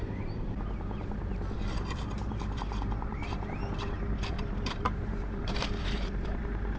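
A hoe chopping and scraping into clay soil, with several knocks and scrapes as earth and clods are pulled up around young corn plants. Birds chirp, over a steady low hum.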